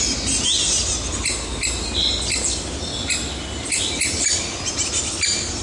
Thuin, Belgique - Birds in the forest
Anxious Great Spotted Woodpecker, lot of juvenile Great Tit, juvenile Eurasian Blue Tit, Robin, blackbird. 10:50 mn, it's a small fight.
Thuin, Belgium, 3 June 2018, ~10:00